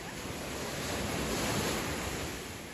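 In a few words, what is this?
ocean waves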